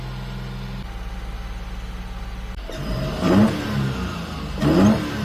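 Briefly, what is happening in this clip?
Daihatsu Hijet mini truck's three-cylinder engine, running on a newly fitted 32mm aftermarket carburetor, idling steadily.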